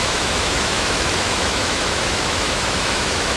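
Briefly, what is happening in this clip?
Waterfall heard close up: a steady, dense rush of falling water.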